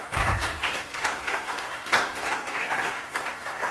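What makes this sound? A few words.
applause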